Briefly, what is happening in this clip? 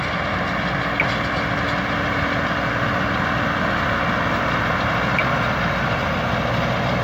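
Tractor engine running steadily as it pulls a New Holland round baler through a hay windrow, the tractor and baler growing louder as they draw closer.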